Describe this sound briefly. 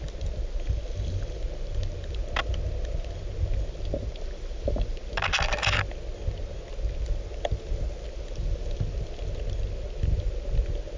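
Underwater ambience picked up through a camera housing.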